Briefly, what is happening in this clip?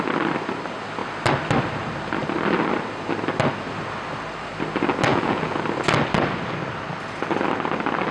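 Fireworks display: aerial shells bursting in a long series of sharp bangs, with crackling between them.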